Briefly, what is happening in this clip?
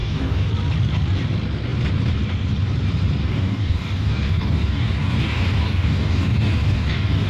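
Small tourist train running along its rail track, heard from an open passenger car as a steady low rumble.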